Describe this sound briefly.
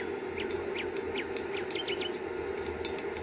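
Small birds chirping with short quick notes.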